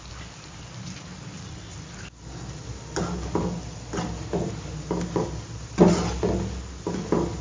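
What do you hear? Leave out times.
Bread pakoda batter sizzling and crackling as it deep-fries in hot oil.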